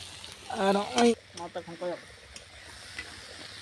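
Vegetables frying in a small iron karahi, with a steady sizzle and a metal spatula stirring and scraping against the pan. A voice speaks briefly at the start and again about a second in.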